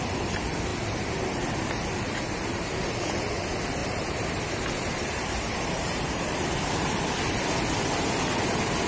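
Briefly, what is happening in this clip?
Steady rushing noise of sea waves and wind.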